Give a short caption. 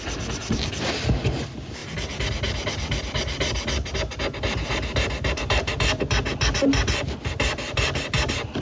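Colouring in on paper: a drawing tool rubbing back and forth over the page in quick, even scratchy strokes, filling in an area.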